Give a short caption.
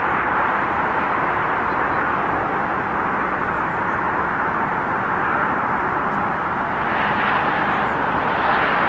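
Steady rush of motorway traffic, tyre and engine noise from cars and trucks crossing a viaduct.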